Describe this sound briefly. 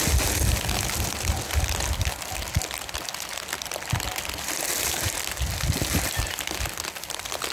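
Rustling and crinkling close to the microphone, with many scattered clicks.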